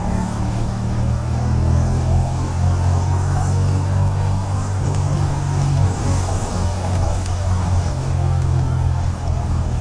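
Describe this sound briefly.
2006 Ducati Monster 620's air-cooled L-twin engine running steadily at highway cruising speed, its pitch shifting slightly a few times. Underneath is a steady rush of wind and wet-road noise.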